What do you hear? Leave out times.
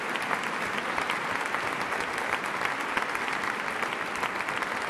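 Concert audience applauding steadily after the piece ends.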